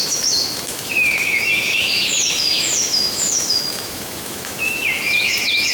Cueillette et ballade en Lozère par temps de vent et de pluie!
les herbes sèches tintent, les branches grincent, les fils sifflent et les portails chantent.
6 April 2021, 16:07